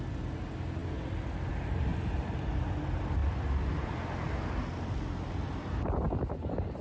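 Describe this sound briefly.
City street traffic: a steady rumble of passing vehicles.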